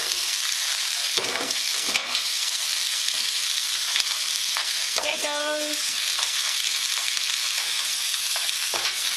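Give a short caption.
Spice paste sizzling steadily in hot oil in a saucepan while a wooden spoon stirs and scrapes it. A few sharp knocks come as raw chicken pieces and potato chunks go into the pan.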